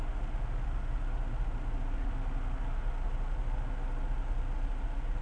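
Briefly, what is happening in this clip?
Car engine idling with a steady low rumble, heard from inside the cabin with the driver's window open.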